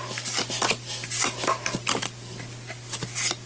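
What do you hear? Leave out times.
Magic: The Gathering trading cards being handled one by one: irregular soft clicks and snaps as single cards slide off a hand-held stack and onto others. A steady low hum runs underneath.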